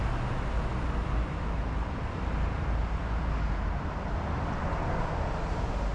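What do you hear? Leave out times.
City street traffic: vehicles passing in a continuous wash of engine and tyre noise.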